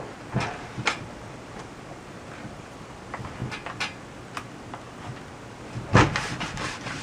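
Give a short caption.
Fabric rustling as it is handled and smoothed on an ironing board, with scattered clicks and knocks.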